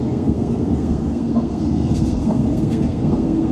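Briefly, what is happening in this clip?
Class 158 diesel multiple unit running at speed, heard from inside the passenger saloon: a steady, even drone of the diesel engine and wheels on the rails, with a few faint clicks.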